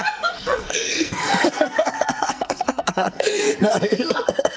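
Stifled laughter: snickering and chuckling in quick, choppy bursts.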